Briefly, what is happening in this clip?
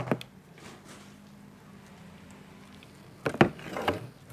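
A semi-modular ATX power supply and its attached sleeved cables and plastic connectors being handled.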